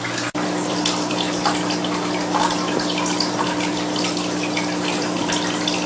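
Water dripping and trickling in a paludarium, with many small irregular splashes over a steady low hum. The sound cuts out for a split second less than half a second in.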